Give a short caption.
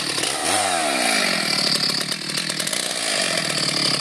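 Stihl two-stroke chainsaw cutting dry, seasoned oak logs into firewood rounds.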